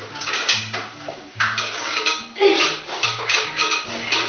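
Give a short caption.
Aluminium stepladder clanking and rattling as a person leans on it, grips it and climbs it.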